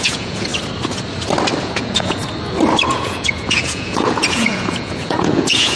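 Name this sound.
tennis rally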